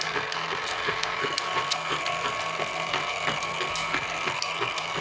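Homemade magnet-wheel and swing-hammer motor running on 12 V DC. It ticks in an even rhythm of about five or six beats a second over a steady whine, with sharper clicks about every half second.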